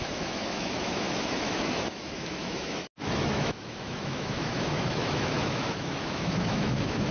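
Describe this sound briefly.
Heavy rain falling steadily as a dense hiss of water.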